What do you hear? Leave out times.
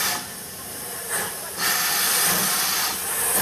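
GWR 2251 class 0-6-0 steam locomotive No. 3205 working its train away at low speed.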